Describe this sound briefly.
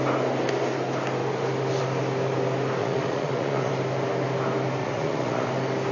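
Steady hum inside a Montgomery hydraulic elevator car during the ride.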